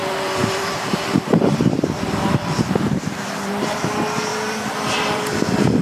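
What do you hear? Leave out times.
A 70-inch Slick radio-control aerobatic airplane flying overhead. Its motor and propeller give a steady note that shifts up and down in pitch several times with throttle and manoeuvres, with intermittent buffeting on the microphone.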